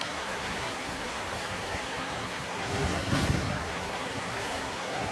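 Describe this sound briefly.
Wind noise on the microphone across several outdoor clips.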